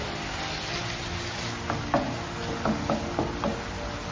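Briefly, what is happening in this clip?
Spatula stirring a thick masala in a non-stick frying pan, with scattered light taps and scrapes against the pan.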